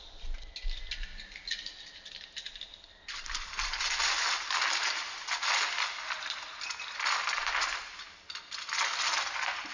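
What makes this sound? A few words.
rattle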